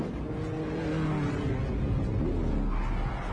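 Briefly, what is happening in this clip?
Motorcycle engines revving hard in a chase, their pitch rising and falling as the throttle opens and closes.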